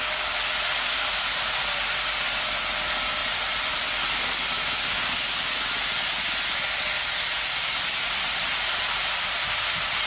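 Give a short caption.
Union Pacific Big Boy No. 4014, a 4-8-8-4 articulated steam locomotive, venting steam with a loud, steady hiss.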